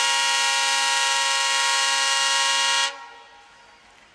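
ALCO diesel locomotive's air horn sounding one long steady blast of about three seconds that cuts off abruptly.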